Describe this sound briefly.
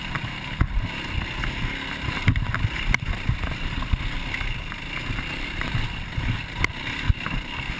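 Off-road motorcycle engine running as it rides over rough ground, its level rising and falling, with a few sharp knocks from bumps.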